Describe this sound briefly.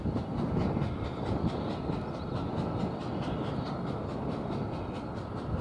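Narrow-gauge steam locomotive approaching under steam.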